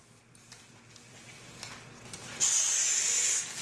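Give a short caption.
Latex twisting balloon handled and stretched.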